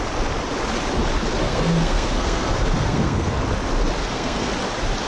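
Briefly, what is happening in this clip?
Fast, shallow river water rushing steadily, with wind rumbling on the microphone.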